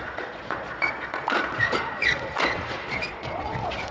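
Badminton rackets striking the shuttlecock in a fast doubles rally: sharp cracks, the loudest two about a second apart, with short squeaks of court shoes between the hits.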